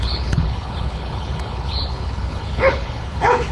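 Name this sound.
dog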